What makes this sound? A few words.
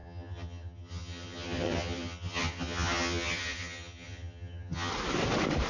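bubble wrap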